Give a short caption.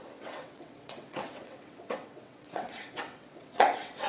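Chef's knife slicing raw dark chicken meat on a plastic cutting board.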